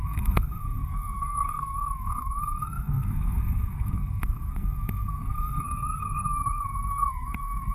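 Wind rushing over a GoPro HD strut-mounted on a flying 14 m Switchblade kitesurfing kite, a heavy low rumble with a steady whistle that wavers slightly in pitch, and a few sharp clicks.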